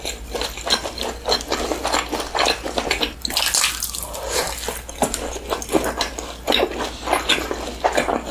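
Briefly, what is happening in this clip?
Close-miked chewing of crispy, powder-coated Bburinkle hot dogs: a run of crunchy bites and wet mouth sounds from two eaters, irregular and continuous.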